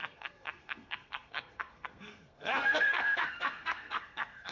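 A man laughing hard in quick, even bursts of about four or five a second, breaking into a louder, higher stretch of laughter around three seconds in.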